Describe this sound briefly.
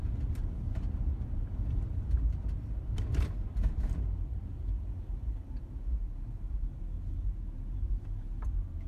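A car's engine and road rumble heard from inside the cabin as the car pulls away from a traffic light and slows again in traffic.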